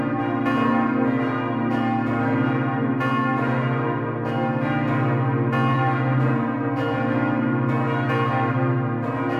Bruxelles, Belgique - Cathedral bells ringing
On the national day fest, ringing of all the small bells. The big bell Salvator, located on the north tower, doesn't ring at this moment. Recorded inside the tower. Thanks to Thibaut Boudart for precious help to record these bells.
~~~Before the bells ringing, there's the automatic hour chime.
Place Sainte-Gudule, Bruxelles, Belgium, 21 July 2013